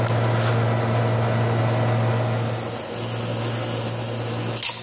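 Steady low hum, then from about halfway a high, even hiss of ham slices starting to sizzle in a frying pan on a gas burner, with one sharp click near the end.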